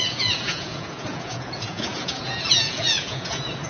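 Macaque squealing: two pairs of short, high calls that slide down in pitch, one pair at the start and another about three seconds in, with a few light clicks between.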